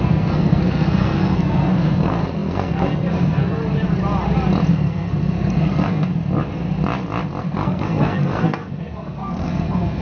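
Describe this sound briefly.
Many dirt bike engines running together as a pack, a loud, steady drone with no single engine standing out.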